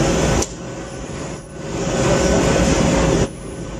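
Automatic fabric spreading machine running, a steady mechanical whir with a faint constant hum, which drops away abruptly about two-thirds of a second in, builds back up over the next second and drops again shortly before the end.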